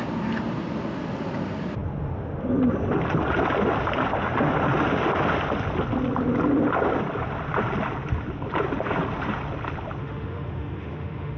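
Water splashing and sloshing, loudest in the middle few seconds, as a barracuda strikes a hooked mangrove snapper at the surface.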